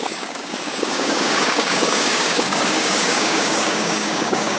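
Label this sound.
dump truck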